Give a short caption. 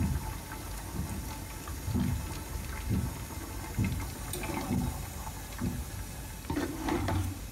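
Lever espresso machine pulling a shot, faint: espresso trickling into the cup under the portafilter.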